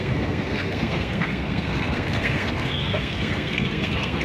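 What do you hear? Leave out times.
Water running steadily along a concrete-lined canal: an even rushing and gurgling of flowing water.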